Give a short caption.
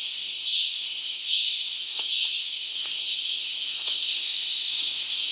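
Dense insect chorus: a steady, high-pitched shrill trilling.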